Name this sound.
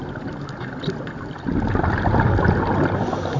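scuba regulator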